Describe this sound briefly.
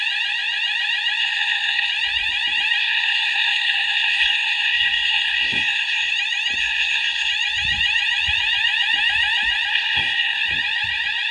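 Fire alarm sounders of a Hochiki ESP addressable fire alarm system sounding continuously, a loud tone of fast repeating rising sweeps. They were set off by a manual call point while the panel runs on standby battery with the mains power off. Faint knocks from handling and footsteps underneath.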